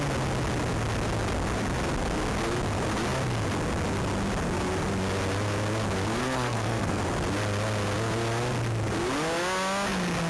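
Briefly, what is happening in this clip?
Off-road race buggy's engine, heard from inside the cockpit, revving up and down in pitch as it accelerates and eases off, over a steady rushing noise.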